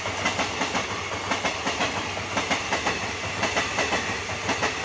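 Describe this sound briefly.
Electric-hauled passenger train of ICF coaches passing close by at speed.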